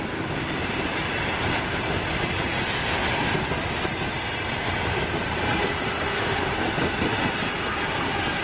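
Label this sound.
passenger train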